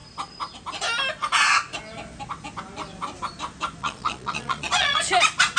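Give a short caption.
Indian country hen (natu kodi) cackling.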